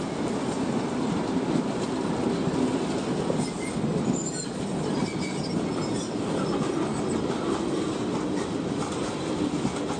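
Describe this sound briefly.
Freight train wagons rolling steadily past at close range: a continuous rumble of steel wheels on the rails with clattering over the rail joints.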